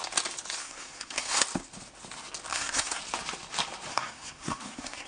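Plastic and paper packaging crinkling and rustling in irregular crackles as small wrapped items are handled and unwrapped.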